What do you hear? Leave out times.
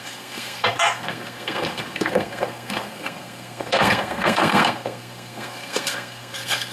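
Aluminium side panels of a Case Labs Merlin SM8 computer case being handled and fitted: scattered knocks and clacks of the panel against the case frame, with rubbing and scraping.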